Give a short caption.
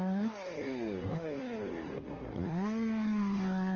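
STIHL MS 500i fuel-injected two-stroke chainsaw cutting into a red oak log.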